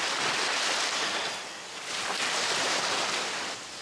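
Sea water washing in two swells, the second and louder one about two seconds in.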